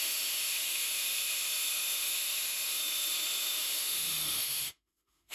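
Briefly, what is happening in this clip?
Handheld drill spinning a cotton buffing wheel against a tail light lens, a steady motor whine with the rub of the wheel on the lens.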